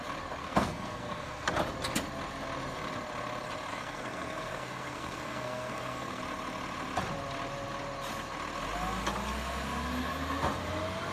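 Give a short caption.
Iveco side-loader garbage truck running while its automated lifter arm picks up and empties a wheelie bin.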